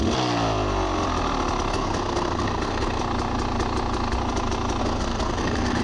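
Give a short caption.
Dirt bike engine running as the bike is ridden, its pitch rising and falling with the throttle.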